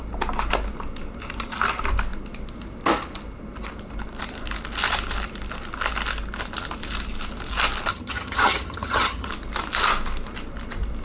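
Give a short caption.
Foil trading-card pack being torn open and crinkled by hand.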